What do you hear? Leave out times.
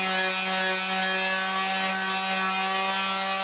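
Electric random orbital sander running steadily while sanding a small wooden piece with 220-grit paper: a loud, even motor hum with a hiss of abrasive on wood.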